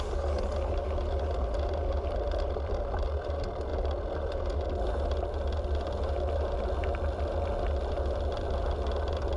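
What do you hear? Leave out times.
Wind buffeting the camera microphone and mountain-bike tyres rumbling over a gravel road at speed, with small rattles and clicks from the bike.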